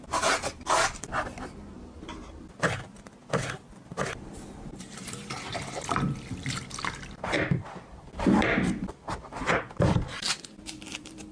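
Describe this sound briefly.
Pomelo being prepared by hand: a knife slicing rolled pomelo peel into thin strips on a wooden cutting board, rind rubbing and tearing, and the pink flesh pulled away from its white pith. It comes as a run of short, crisp strokes and rustles with brief pauses between them.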